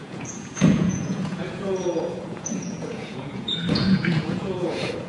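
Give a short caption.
Basketball game on a hardwood gym floor: a ball being dribbled and bounced, sneakers squeaking, and players calling out in a large echoing hall.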